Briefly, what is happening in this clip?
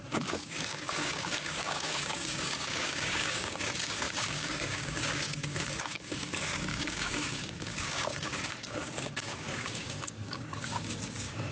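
Wet, gritty charcoal crumbled and squeezed by hand in water.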